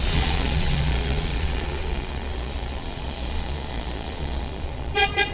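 A steady low rumble and hiss, with two short honks of a horn near the end.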